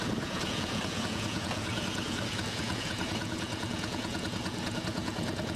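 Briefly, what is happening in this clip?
Small engines of several railroad speeders (track motor cars) idling and running steadily as the cars move up slowly on the rails.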